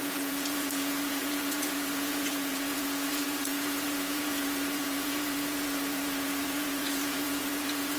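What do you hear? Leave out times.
A steady hum with faint, scattered clicks of metal knitting needles being worked.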